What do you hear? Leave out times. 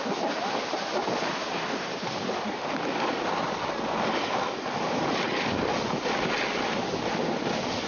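Snowboard sliding over packed snow: a continuous rough scraping rush, with wind buffeting the microphone.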